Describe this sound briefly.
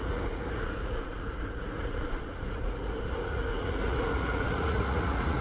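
Yamaha FZ motorcycle running steadily at road speed, with constant wind rush over the microphone.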